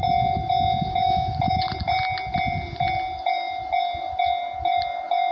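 Japanese level-crossing alarm ringing about twice a second over the low rumble of a Shinano Railway 115 series electric train passing at speed. The train's rumble fades about three seconds in, leaving the crossing bell ringing on.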